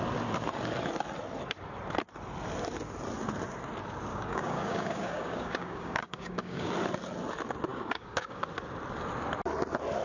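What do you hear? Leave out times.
Skateboard wheels rolling on a concrete bank, a steady rumbling roll broken by several sharp clacks of the board popping and landing.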